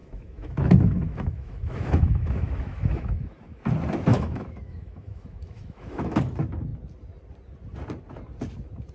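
Cut-open plastic IBC tote bottle being slid and pushed into its steel cage: hollow knocks and thumps as the plastic hits the cage bars, with plastic scraping along the metal. The loudest knock comes about half a second in.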